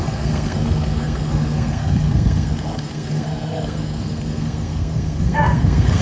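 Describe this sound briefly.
Customized 1941 Ford's V8 engine running with a steady low rumble as the car idles and pulls away slowly.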